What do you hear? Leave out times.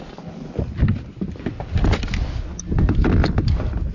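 Irregular knocks and clatters over a low rumble, the sound of handling gear in a small inflatable boat.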